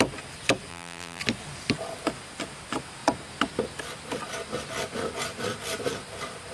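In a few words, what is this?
bamboo chopping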